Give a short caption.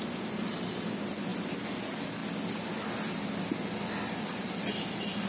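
Outdoor insects, such as crickets, trilling steadily in an unbroken high-pitched drone.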